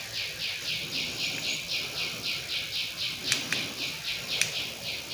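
Rhythmic high-pitched chirping, about five chirps a second, that stops shortly before the end. A couple of faint clicks fall about halfway through.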